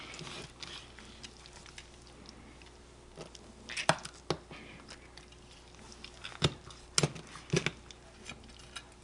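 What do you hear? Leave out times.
Kitchen knife cutting a skinned rabbit into pieces on a cutting board: about a dozen sharp knocks of the blade striking the board at irregular intervals, with softer cutting and handling of the meat between. A faint steady hum runs underneath.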